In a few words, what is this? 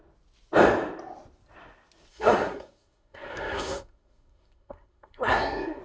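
breathing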